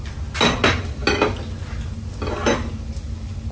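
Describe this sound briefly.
Metal kitchen tongs and a ceramic plate clinking against cookware on a glass-top stove: a handful of short, sharp knocks.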